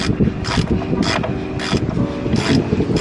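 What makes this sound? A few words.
ratchet wrench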